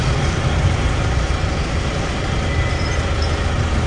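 Steady low rumble of vehicle and road noise with an even hiss above it.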